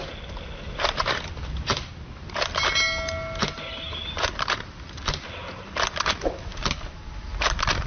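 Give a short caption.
Shell-ejecting toy blaster shooting soft darts, a red M16-style gun.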